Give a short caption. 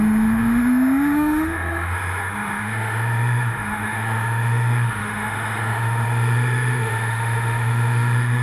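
Racing motorcycle engine heard from on board at high revs, with wind rush.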